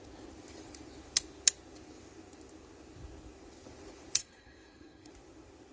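Small sharp metallic clicks of multimeter test probe tips touching the terminals and brass body of a boat engine's alarm temperature sensor during a continuity check: two clicks close together about one and a half seconds in, and one more a little past four seconds.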